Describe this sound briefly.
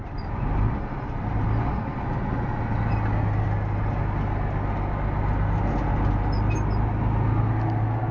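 MTZ-1221 Belarus tractor's six-cylinder turbodiesel running steadily on the move, heard from inside the cab, with scattered clicks and rattles.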